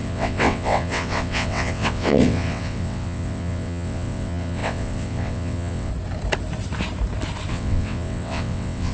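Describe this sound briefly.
Scissors snipping a piece of thin card with scattered clicks.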